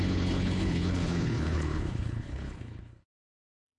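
Single-cylinder dirt bike engine running at steady revs while riding a dirt track, heard from the rider's helmet camera. The sound fades over the last second and cuts off to silence about three seconds in.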